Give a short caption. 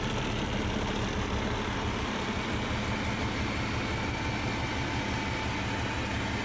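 Cummins ISX15 inline-six diesel engine running steadily at idle, with even firing pulses.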